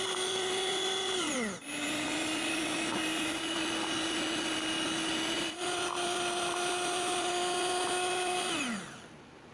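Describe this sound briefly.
Electric hand mixer whipping dalgona coffee foam in a plastic bowl: a steady motor whine.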